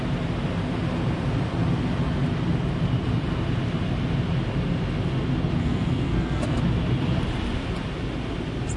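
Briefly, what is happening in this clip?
Car driving on a wet, snowy road, heard from inside the cabin: a steady rumble of engine and tyre noise.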